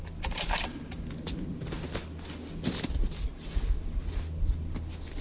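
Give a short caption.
Handling noise as a shooter settles prone behind a rifle: rustling clothing and gear.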